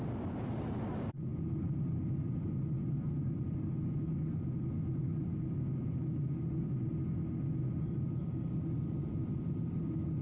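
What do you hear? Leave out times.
Boeing 777-300ER's GE90 jet engines and rushing air making a loud, steady roar.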